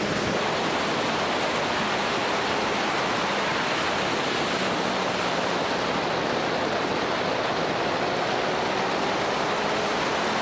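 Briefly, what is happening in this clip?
Steady rush of wind buffeting the bike-mounted 360 camera's microphones at riding speed.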